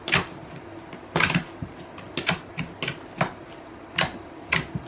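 Clay slime being pressed and poked with the fingertips on a tabletop, giving about ten sharp clicks and pops at an uneven pace.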